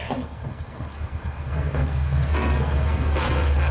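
Distant scrap-processing machinery running, heard as a steady low hum that swells slightly, with a few faint high chirps over it.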